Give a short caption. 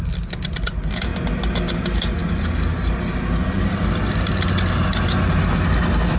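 Carving knife whittling cedar: many quick, irregular scraping and clicking strokes as the blade slices thin shavings from the wood, over a steady low rumble.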